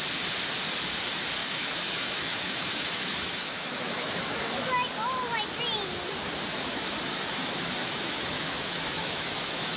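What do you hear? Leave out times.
Steady, loud rush of a waterfall cascading over rock ledges, heard close to the falling water.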